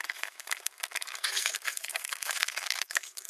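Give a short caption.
Irregular clicking and rustling handling noises.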